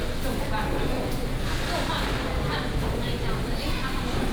Taoyuan City Government, Taiwan - Walking in the city hall
Walking in the city hall, Take the elevator